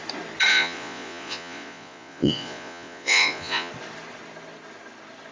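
A spoon clinking and knocking against a metal mixing bowl while cookie dough is scooped out: about half a dozen sharp clinks in the first four seconds, one with a brief metallic ring.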